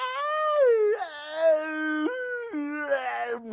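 A man's voice letting out one long drawn-out vocal cry, held without a break for nearly four seconds, jumping up and down between pitches and sliding down at the end.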